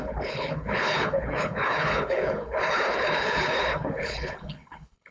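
Cup ramen noodles slurped into the mouth in several faint drawn-in sucks, the longest lasting about a second.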